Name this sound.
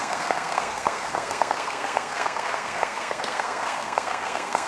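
applause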